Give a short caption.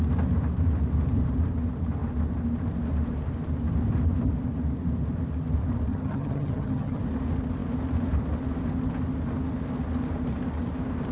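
A car driving in the rain: a steady low rumble of engine and road with a constant hum, under the hiss of rain.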